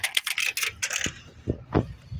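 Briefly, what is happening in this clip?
Flattened aluminium drink cans crinkling and clinking as they are handled, in about six short bursts with scattered clicks between.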